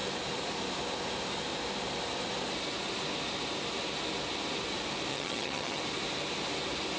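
Engines of a four-engine military transport aircraft running steadily, heard inside the cockpit. It is a constant rush with a steady high whine over it.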